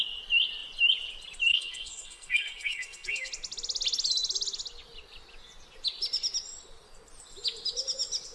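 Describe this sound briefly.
Birds chirping.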